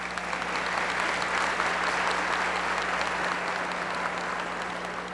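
Audience applauding: even, steady clapping that builds over the first second and slowly dies away near the end.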